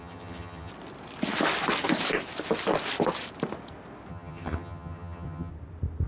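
Quick footsteps on pavement with clothing rustling for about two seconds, as someone strides in close. Near the end a low, even thumping like a heartbeat starts up.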